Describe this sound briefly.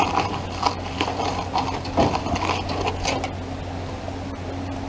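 Fillet knife cutting and scraping through a fish laid on a canoe paddle blade.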